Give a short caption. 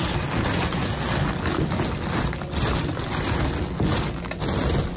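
Clear cellophane gift-basket bag crinkling and rustling as it is pulled up around a filled basket and gathered at the top, with a few brief pauses.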